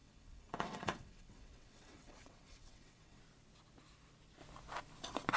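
Hands handling an iPhone box and its contents: a brief rustle about half a second in, faint scraping, then a sharp tap or click near the end, the loudest sound.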